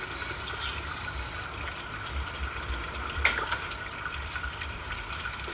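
Koi pond water trickling and lapping as the koi stir the surface, over a steady low rumble. One sharp click about three seconds in.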